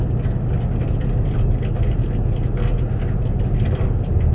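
Steady low background hum, with faint light scraping and handling noises from a wooden stick working JB Weld epoxy into a metal screen on a fan housing.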